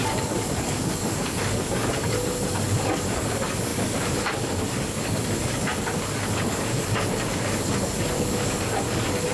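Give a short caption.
Ng15 two-foot gauge steam locomotive running with its train: a steady mix of wheel-on-rail clatter and steam hiss.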